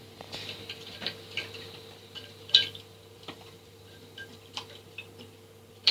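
A raccoon handling a ceramic bowl and a sponge in a stainless steel sink: irregular small clicks and taps of paws and bowl, the sharpest about two and a half seconds in and again near the end, over a steady low hum.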